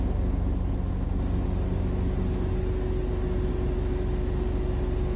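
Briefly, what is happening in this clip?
Mercedes-Benz Actros truck's engine and the hydraulics of its truck-mounted loader crane running under load while lifting a rack. A steady loud drone with a higher hum that drops out briefly and comes back a few times.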